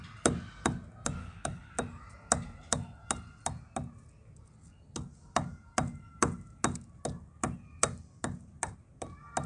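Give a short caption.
Metal pestle pounding chunks of dried red clay against a round grinding stone, crushing them toward powder.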